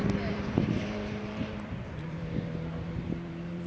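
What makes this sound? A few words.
car engine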